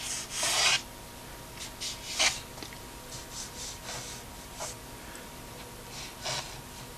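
Ruling pen scratching across watercolour paper in a string of short, irregular strokes as straight lines are ruled.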